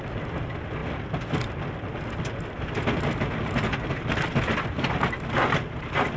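Inside a Suzuki Swift GTI rally car on a loose gravel track. The engine runs steadily under a hiss of tyres on gravel, while stones and grit clatter against the underbody and wheel arches. The knocks come more often and louder in the last two seconds or so.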